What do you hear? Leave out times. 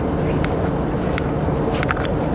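Footsteps of a person walking across a grass lawn.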